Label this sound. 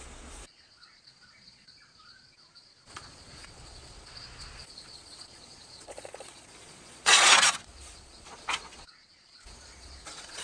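forest ambience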